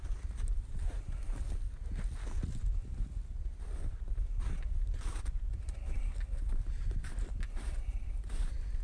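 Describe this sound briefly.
Footsteps tramping through fluffy fresh snow and brush, with twigs and branches brushing past, in an irregular run of soft thuds and rustles. A steady low rumble on the microphone lies under them.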